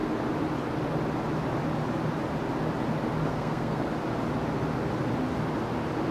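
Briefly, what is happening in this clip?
Steady low mechanical hum over an even rushing noise.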